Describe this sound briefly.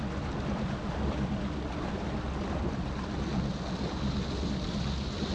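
Bass boat's outboard motor running steadily at low speed, a low hum under the rush of water and wind on the microphone.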